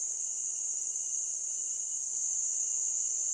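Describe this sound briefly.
Dense chorus of insects in the rainforest, a steady high-pitched drone that never lets up.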